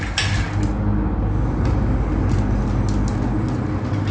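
Metal wire clothes hangers clinking and scraping together as they are handled, with one sharp clink about half a second in and light scattered clicks later, over a steady low hum.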